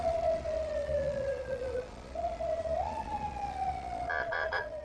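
Fire engine siren giving two short wails, each jumping up quickly and then sliding slowly down in pitch. About four seconds in, three short horn blasts sound over the second wail.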